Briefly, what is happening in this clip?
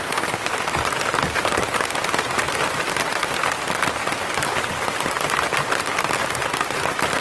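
Rain falling on an open fabric umbrella canopy: a dense, steady patter of many small drop impacts.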